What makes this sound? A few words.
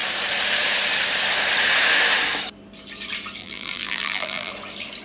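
pouring water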